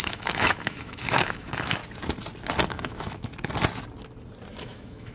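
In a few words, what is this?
plastic bag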